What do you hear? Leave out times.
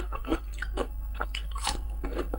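Close-up crunching and chewing of a bite of fresh cucumber.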